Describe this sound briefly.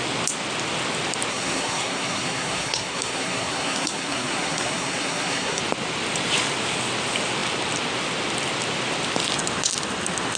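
Wood campfire burning: a steady hiss with scattered sharp pops.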